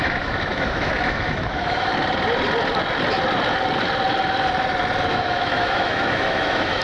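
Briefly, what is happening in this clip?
Yamaha Factor 150's single-cylinder engine running as the motorcycle is ridden slowly, its pitch rising and falling with the throttle, under a steady rush of road and wind noise.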